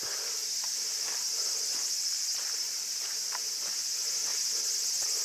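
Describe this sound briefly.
Cicadas in a loud, steady, high-pitched chorus with a fine, rapid pulsing to it.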